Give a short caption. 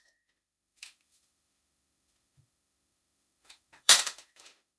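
Spring-powered foam-dart pistol with a rotating triple barrel firing.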